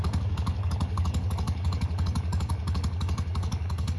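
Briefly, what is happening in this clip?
2004 Harley-Davidson Sportster 883 Custom's air-cooled 45-degree V-twin, with a Stage 1 tune and S&S aftermarket exhausts, idling steadily and loudly with an even, low exhaust pulse.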